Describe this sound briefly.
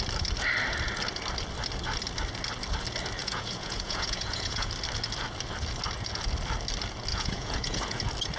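Two Bouviers des Flandres trotting in harness, pulling a mini dog sulky along an asphalt road: a steady run of paw and claw ticks on the pavement over the sulky's wheels rolling. Now and then there are low rumbles of wind on the microphone.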